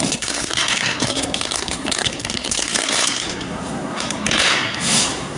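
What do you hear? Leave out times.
Shiny plastic LEGO minifigure blind bag crinkling in the hands and being torn open, with small plastic minifigure parts clicking against each other and the table.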